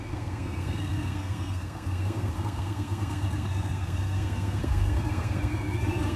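A pickup truck's engine rumbling at low revs as the truck rolls slowly closer, growing gradually louder, with a thin high whine wavering above it.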